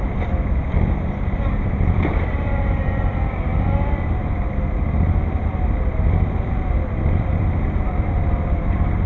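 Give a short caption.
Tractor engines running steadily at a low rumble.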